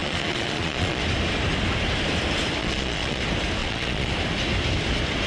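Empty flat wagons of a freight train rolling past at a steady speed, their wheels rumbling and clattering over the track.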